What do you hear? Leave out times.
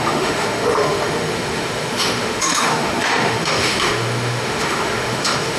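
Scattered light clicks and knocks of small objects being handled at a ceramic water bowl and its vessels.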